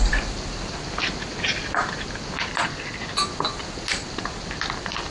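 Soft plastic water pouch crinkling and crackling in irregular sharp clicks as it is squeezed to push water through a Sawyer Mini water filter.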